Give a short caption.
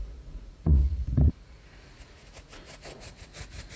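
A knife cutting through a slab of chocolate truffle mixture, its blade knocking on the board with each cut: about a dozen sharp thumps, the last two in quick succession.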